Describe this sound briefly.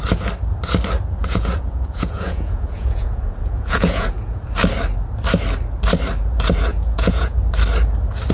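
Knife chopping food on a cutting board, a long run of short sharp strokes.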